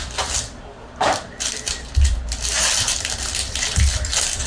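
Foil wrapper of a 2019 Topps Tier One baseball card pack crinkling and tearing as it is handled and opened, with a couple of low thumps along the way.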